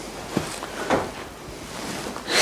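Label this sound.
breath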